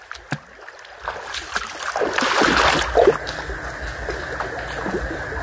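Shallow creek water running faintly over stones. It starts after about a second of near silence and has a few short, louder sounds about two to three seconds in.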